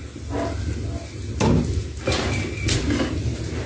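Metal ladle knocking against an aluminium cooking pot of hot curdled milk: a sharp knock about one and a half seconds in and a lighter one near three seconds, over a faint low hum.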